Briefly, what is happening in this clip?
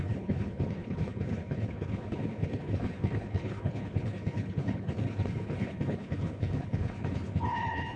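Express train of LHB coaches behind a WAP5 electric locomotive rolling past, its wheels clattering steadily over the rail joints.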